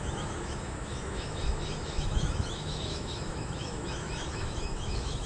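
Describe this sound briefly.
Suburban outdoor ambience: many birds chirping and calling over a steady low background rumble.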